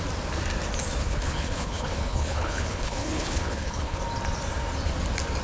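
Flies buzzing faintly over a low steady rumble, with a few brief clicks.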